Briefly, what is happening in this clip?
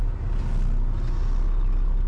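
Truck engine and road noise heard from inside the cab while driving: a steady, heavy low drone.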